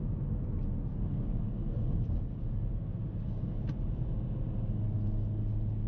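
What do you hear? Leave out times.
Hyundai Kona N's 2.0-litre turbocharged four-cylinder engine running steadily under way, mixed with a constant road and tyre rumble.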